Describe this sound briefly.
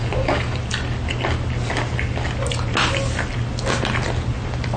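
Close-up chewing of a crunchy battered onion ring: a mouth chewing with scattered crisp crunches and wet clicks.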